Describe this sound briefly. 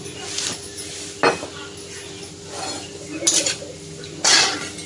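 A knife clinking and scraping against a steel bowl as vegetables are cut by hand: scattered sharp knocks with pauses between them.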